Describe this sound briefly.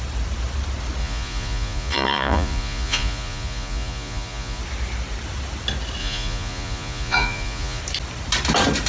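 Herbal tea being poured from a glass saucepan through a small metal strainer into a mug: a faint trickle of liquid with clinks and knocks of glass and metal cookware.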